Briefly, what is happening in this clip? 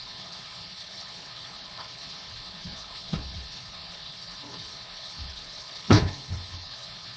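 Flour-coated chicken livers deep-frying in hot oil in an enameled cast-iron Dutch oven: a steady sizzle. A few sharp knocks cut through it.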